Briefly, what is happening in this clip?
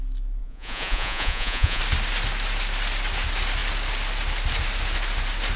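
Several sheets of newspaper crumpled and scrunched by hand at once.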